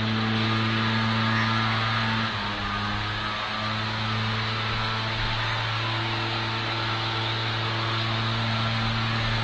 桃米橋, Puli Township - Birdsong
Traffic Sound, Birdsong, Dogs barking, Next to the stream
Puli Township, 桃米巷68號, 29 April 2015